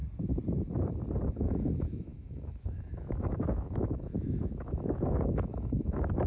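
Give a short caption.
Wind buffeting the microphone.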